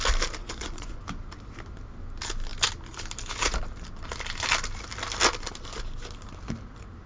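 Plastic trading-card packaging crinkling and tearing in irregular bursts as sealed boxes or packs are opened by hand, dying away near the end.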